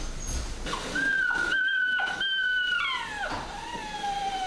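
Eight-week-old German Shepherd puppy whining: a long high whine held for about two seconds, then whines that slide down in pitch.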